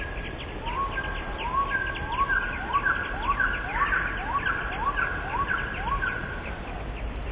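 A bird singing one phrase over and over, about two a second: a whistled note sliding upward into a short held note. It stops about six and a half seconds in, over a steady low outdoor rumble.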